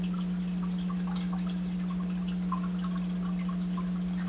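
Steady low hum, with faint scattered ticks and clicks from plastic bottles being handled.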